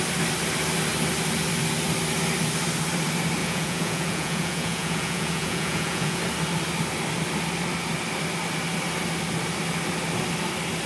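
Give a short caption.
Scania N230UB single-decker bus under way, its five-cylinder diesel engine running with a steady low drone under a constant hiss of road and tyre noise, heard from inside the saloon.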